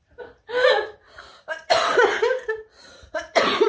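A woman laughing in breathy fits, gasping for breath between them.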